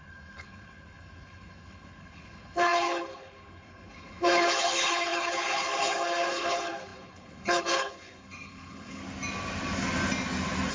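EMD SD70M locomotive's multi-note air horn sounding for a grade crossing: a short blast about three seconds in, a long blast, then two quick toots. From about eight seconds in the rumble of the locomotives' diesel engines and wheels on the rail grows steadily louder as the train comes past.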